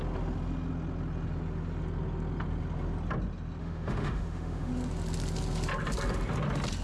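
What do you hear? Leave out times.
Kubota SVL compact track loader's diesel engine running steadily under load as the bucket pushes a large rock.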